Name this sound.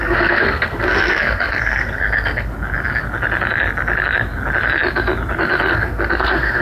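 animal calls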